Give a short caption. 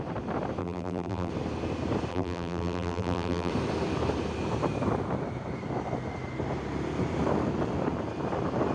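Motorcycle engine running while riding along a road, with wind noise on the microphone.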